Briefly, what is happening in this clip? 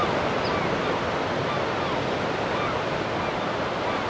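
Sea surf breaking and washing onto a beach, a steady rush.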